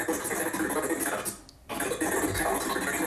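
Choppy, garbled playback of a video clip's soundtrack being scrubbed through on an editing timeline. It comes in two stretches of about two seconds each, split by a short gap, with a low thud near the end.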